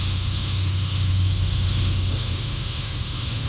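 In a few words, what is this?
background noise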